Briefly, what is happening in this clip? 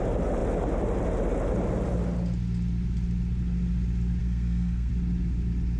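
Narrowboat engine running steadily, a low even hum.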